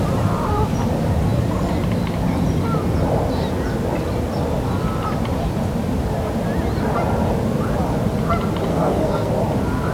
La Courneuve, France - Espaces Calmes - Parc Départemental Georges-Valbon